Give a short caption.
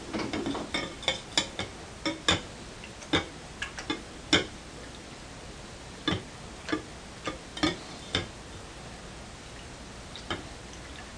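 Irregular light clicks and taps as a compensator brush is worked in and out of a Volquartsen compensator sitting in a jar of cleaning solution, scrubbing loosened lead from its ports.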